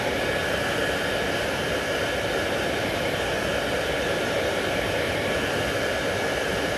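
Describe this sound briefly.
Handheld hair dryer blowing steadily while drying wet hair.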